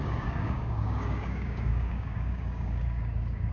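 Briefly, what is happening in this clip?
Ford Corcel engine idling steadily.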